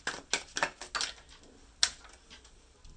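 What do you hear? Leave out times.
Tarot cards being handled: a string of light clicks and snaps as cards are drawn from the deck.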